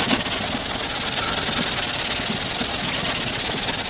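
A cloth rubbing finish into a white oak board, a steady scrubbing that stops just after the end.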